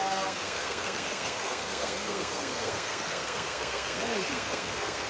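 Shallow rocky stream rushing steadily over and around stones.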